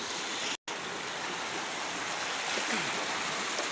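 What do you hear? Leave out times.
Fast-flowing stream of water rushing, a steady even noise.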